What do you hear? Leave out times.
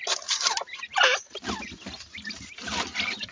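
Grey francolin and chicks calling with short clucks whose pitch bends downward.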